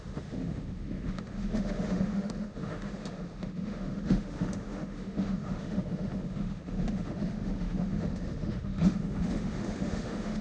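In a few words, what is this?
sled on snow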